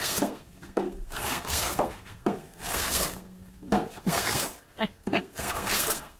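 Hand smoothing plane shaving a thin veneer board in a run of strokes about one a second, each a short rasping hiss of the iron cutting wood.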